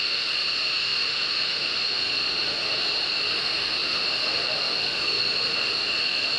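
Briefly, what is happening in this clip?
Twin-engine F-15 Eagle jet engines whining steadily at taxi power, a high two-note whine over a wide rush.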